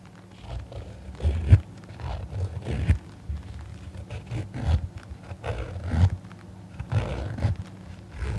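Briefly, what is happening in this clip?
A KN95 face mask being handled close to the microphone.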